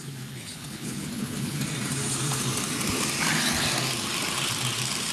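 HO scale model diesel locomotive (Athearn CSX EMD GP40-2) running on its track: a steady electric-motor hum and the whir of wheels on rail, growing louder as it passes close by about three seconds in, then easing off.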